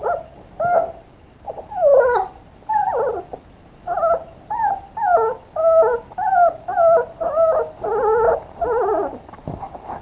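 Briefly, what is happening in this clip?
Three-week-old puppies whimpering and whining.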